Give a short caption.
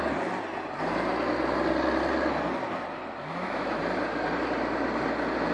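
Caterpillar wheeled skidder's diesel engine running hard under load, its revs rising and falling as the machine climbs and rears up on a steep slope.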